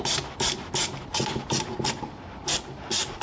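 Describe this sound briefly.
Hand tool working on metal or plastic: a few scattered clicks.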